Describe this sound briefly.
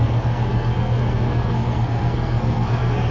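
Steady ambience of an airport train platform: a constant low hum under an even wash of noise from travellers walking and wheeling suitcases.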